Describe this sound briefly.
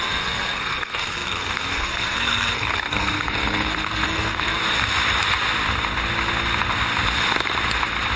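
Dirt-bike engine running hard under way over a steady noisy rush. Its pitch climbs as it accelerates and drops back at gear changes several times.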